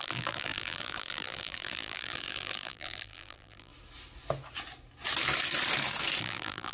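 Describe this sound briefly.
Thin plastic shopping bag rustling and crinkling as things are pulled out of it.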